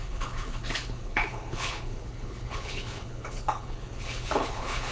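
Handling noise as a wristwatch on a leather strap is lifted out of a foam-lined wooden box: scattered light clicks, knocks and small clinks, over a low steady hum.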